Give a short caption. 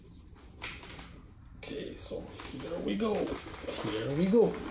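A Scorpion Exo-510 Air full-face motorcycle helmet being handled and pulled on over eyeglasses.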